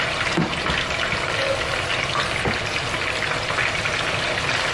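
Raw chicken pieces shallow-frying in hot oil in a nonstick frying pan: a steady sizzle full of fine crackles, with a few sharper clicks. This is the first fry of a double fry meant to make the chicken crispy.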